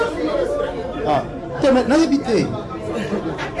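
Speech: people talking, with voices overlapping.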